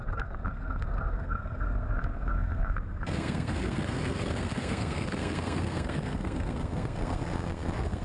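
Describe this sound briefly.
Quicksilver Sport 2S ultralight's two-stroke engine and pusher propeller running steadily as the aircraft rolls along a dirt strip.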